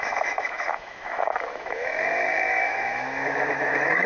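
Electric motor and propeller of a radio-controlled FMS Cessna 182 XL model plane in flight, a steady whine that rises in pitch and grows louder near the end. A few sharp knocks come in the first second and a half.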